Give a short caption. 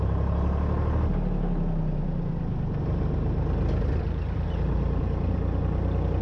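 Farm harvest machinery engine running steadily with a deep hum.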